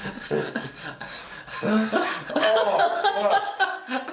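A man laughing hard in repeated bursts, the laughter coming thicker about halfway through.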